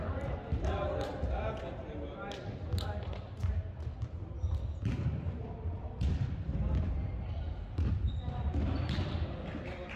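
Scattered thuds of a volleyball being hit and bouncing on a wooden sports-hall floor, ringing in the large hall, with players' voices.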